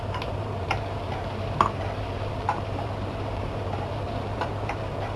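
A spatula clicking and knocking against a non-stick frying pan as chopped onions are stirred in oil: irregular sharp ticks, the loudest about two seconds in, over a steady low hum.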